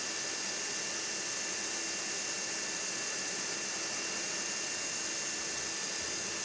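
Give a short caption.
Right-angle drill spinning a sanding pad against an ash twig pot turning on the lathe.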